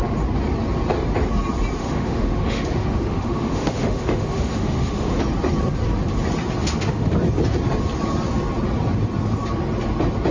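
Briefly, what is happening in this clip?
Running sound inside a Nankai 1000 series electric train car between stations: a steady, loud wheel-on-rail rumble with occasional clicks.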